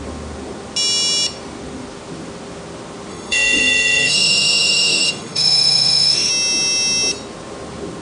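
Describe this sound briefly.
Piezo whistle chip of a micro:bit countdown timer beeping.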